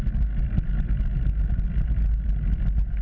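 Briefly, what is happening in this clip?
Trek Remedy 8 mountain bike riding over grass and dirt on knobby tyres, heard through a GoPro housing: a loud, steady low rumble of tyres and rushing air, with scattered knocks and rattles from bumps.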